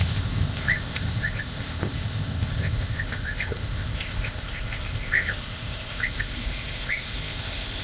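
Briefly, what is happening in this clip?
Runner ducks giving short, soft calls here and there while paddling in a shallow pool, over a steady low hum.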